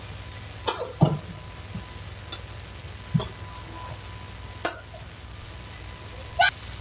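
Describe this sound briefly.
Badminton rally: a series of sharp, irregularly spaced racket hits on the shuttlecock and players' shoes on the court.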